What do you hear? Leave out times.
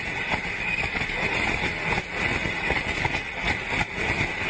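An off-road buggy driven fast over a dirt track, heard from on board as a rough rushing and rattling with no clear engine note.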